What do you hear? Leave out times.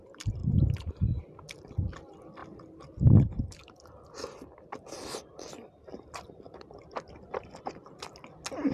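Close-miked eating sounds of a man eating fish curry and rice by hand: wet chewing and lip smacking.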